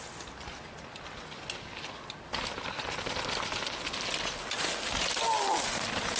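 Mountain bike tyres rolling and crunching over a rough dirt trail, with a loud rush about five seconds in as a rider passes close, followed by a short voice.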